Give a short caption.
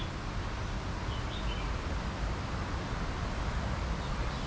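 Steady background noise with a constant low rumble and hiss, and a few faint, short high bird chirps scattered through it.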